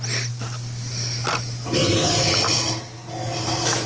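A blister-packed toy card being handled, with one sharp tap about a third of the way in and a brief low vocal noise from the person a moment later, over a steady low hum.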